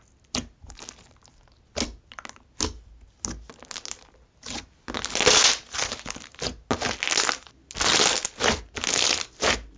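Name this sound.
slime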